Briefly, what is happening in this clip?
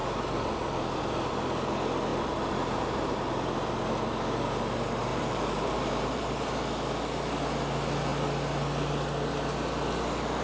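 18 horsepower Briggs & Stratton engine of a Murray riding lawn mower running steadily as the mower is driven across grass, its tone shifting slightly a few times. The owners say it runs like a champ but its gummed-up carburetor needs a full rebuild.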